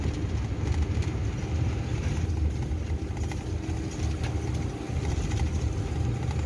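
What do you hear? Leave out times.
Car driving on a rough dirt road, heard from inside the cabin: a steady low rumble of engine and tyres, with a few light ticks and rattles.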